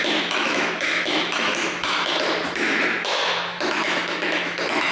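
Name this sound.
tap shoes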